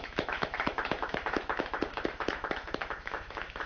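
Applause from a small group of people: many quick hand claps overlapping.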